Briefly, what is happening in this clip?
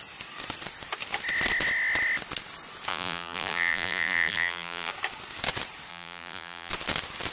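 Tape and masking material being torn off and pressed onto a motorcycle helmet by hand.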